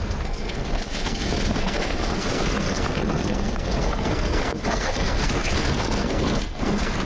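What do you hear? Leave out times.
Mountain bike riding down a rough trail: a steady rush of wind on the microphone with tyre rumble and a few sharp knocks from the bike over the ground.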